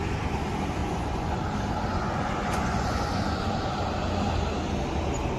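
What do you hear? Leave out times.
Road traffic: a vehicle passes on the street.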